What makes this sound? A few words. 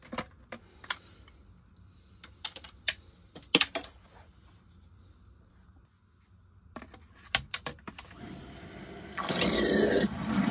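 pipe cutter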